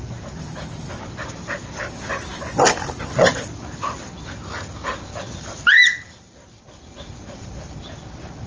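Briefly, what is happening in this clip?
Dogs play-fighting.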